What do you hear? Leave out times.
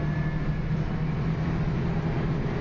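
Dennis Lance single-decker bus's diesel engine and ZF gearbox growling steadily under way, heard from inside the passenger saloon.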